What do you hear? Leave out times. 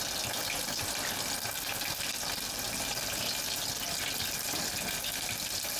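Bone-in beef short rib pieces deep-frying in hot oil: a steady, dense bubbling and crackling, with a couple of faint knocks.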